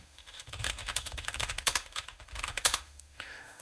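Computer keyboard typing: quick, irregular key clicks, with a low rumble beneath.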